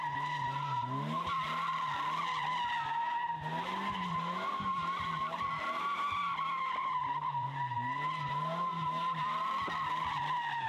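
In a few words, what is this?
car burnout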